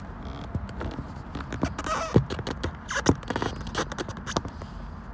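Handling noise close to the microphone: irregular rustling, crinkling, scrapes and small knocks, loudest about two and a half and three and a half seconds in.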